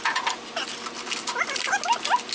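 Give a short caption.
Computer and power cables rattling and clicking against each other as a tangle is pulled apart by hand, with a few groups of short squeaky chirps.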